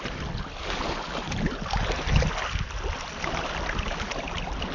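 Shallow lake water sloshing and splashing around the legs of someone wading along the shore, with wind rumbling on the microphone in uneven gusts.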